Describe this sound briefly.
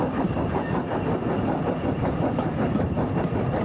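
Steam-hauled passenger train on the move, heard from an open carriage window: a steady rumble with a rapid clatter of the coach's wheels on the track, and the steam locomotive's exhaust working ahead.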